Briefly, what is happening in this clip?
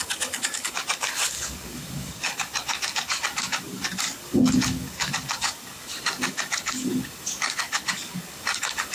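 Felting needle stabbing repeatedly into wool on a foam pad.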